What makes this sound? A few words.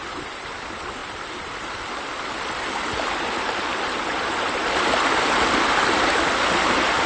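water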